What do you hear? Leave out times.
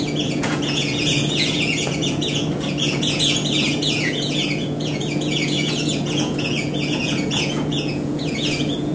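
African yellow white-eyes calling in rapid runs of short, high chirps as two birds squabble through the bars of their cages.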